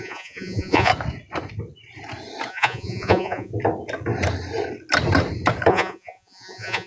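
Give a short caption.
Steel saw chain clinking and rattling as it is worked by hand into the bar groove and around the drive sprocket of a Stihl 661 chainsaw, in irregular clicks and knocks with a few sharper metal knocks.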